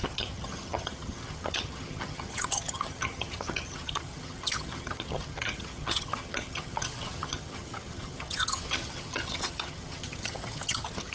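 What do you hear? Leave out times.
Close-miked eating sounds of chocolate cake being chewed, with many small, irregular sharp mouth clicks and taps.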